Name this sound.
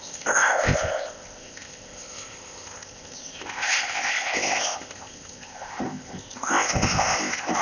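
splashing water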